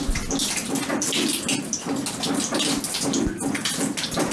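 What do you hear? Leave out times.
Water splashing and trickling from inside an old mine tunnel, a continuous run of irregular drips and splashes. It sounds like more than dripping, and the listeners liken it to a working pump, though they take it to be water.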